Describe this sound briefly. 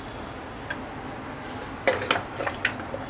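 A metal ladle clinking against metal cookware while masala is scooped.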